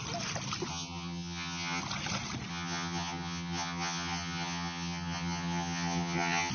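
Shallow seawater splashing and trickling as children wade and kick through it, a light, even water noise with small scattered splashes.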